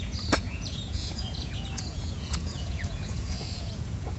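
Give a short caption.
Close mouth sounds of eating snail curry and rice by hand: scattered sharp lip smacks, clicks and sucking sounds. A bird calls in the background.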